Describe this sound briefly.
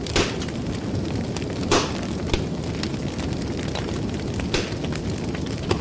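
A fire crackling.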